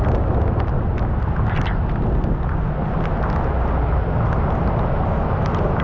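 Riding a scooter in heavy rain: a steady, loud rumble of wind buffeting the microphone over the running scooter, with many short ticks scattered through it from raindrops striking the microphone.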